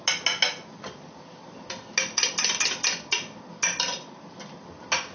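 Sharp clinks and knocks of spoons against a stainless steel cooking pot and a ceramic bowl. They come in bursts: a few about half a second in, a quick cluster in the middle, then single knocks, as a little water is tipped into the cooking masala and stirred in.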